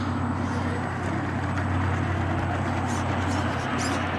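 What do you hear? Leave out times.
Electric RC rock crawler's motor and geartrain whining as it crawls slowly over rock, its tyres scraping and grinding on stone.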